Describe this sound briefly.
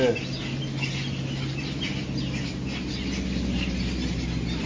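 A kitten lapping milk from a plate: a quick, irregular run of faint tongue clicks.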